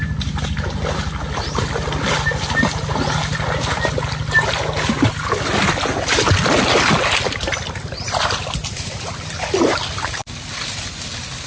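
Splashing footsteps of a person wading quickly through a shallow, muddy stream, loudest a little past the middle, over a low steady rumble.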